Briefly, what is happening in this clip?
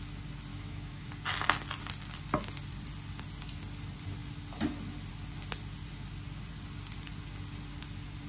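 Pancake batter frying in a hot oiled pan, a steady faint sizzle.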